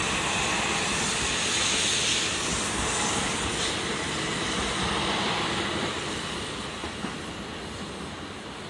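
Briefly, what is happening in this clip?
E6 series Komachi shinkansen pulling out of the station and gathering speed past the platform: a steady running noise that builds.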